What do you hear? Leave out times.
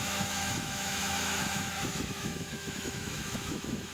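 Electric 500-size radio-controlled helicopter (HobbyKing 500GT, a T-Rex 500 clone) flying: a steady motor and gear whine over the rotor's whoosh, its pitch sliding up and down several times as the helicopter moves about and passes close.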